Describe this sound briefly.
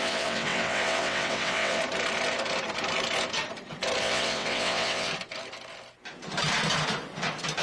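A long metal chain rattling steadily as it is pulled out over the rim of a metal trash can.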